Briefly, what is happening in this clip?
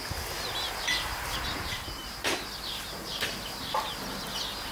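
Small birds chirping and chickens clucking, with a scattering of sharp knocks and clinks from metal pots and utensils.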